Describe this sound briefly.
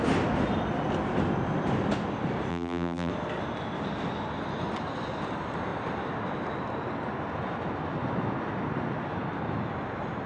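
New York City Subway R160 train running on an elevated track: a steady rumble and clatter of steel wheels on the rails.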